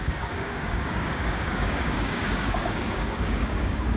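Street ambience: passing car traffic that swells and fades about halfway through, over a steady low rumble of wind on the microphone.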